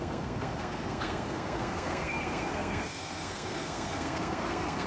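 Kiddie roller coaster's train of caterpillar cars running along its steel track, a steady rumble of wheels on rail. About two seconds in, a high squeal is held for about a second, followed by a short hiss.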